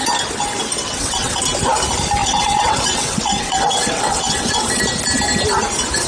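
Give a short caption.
Sheep grazing close by: a steady run of small crisp clicks of grass being torn and chewed, over the ongoing clinking of sheep bells.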